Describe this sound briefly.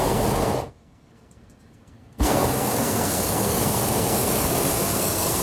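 Hot air balloon's propane burner firing in two blasts.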